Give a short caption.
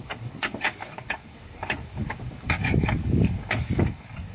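Irregular sharp metallic clicks and clinks of a wrench and bolt as the last bolt of a minivan sliding door's center roller mechanism is undone and the mechanism is worked loose.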